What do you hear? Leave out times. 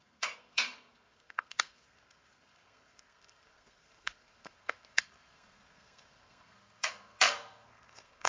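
Magnets snapping onto the steel drum of a Pit Barrel smoker to cover its rod holes. Scattered small clicks with light handling rustle, and three louder metallic clanks that ring briefly.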